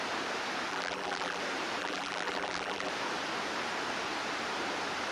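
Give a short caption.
Steady rush of a fast-flowing mountain stream, an even roar of water.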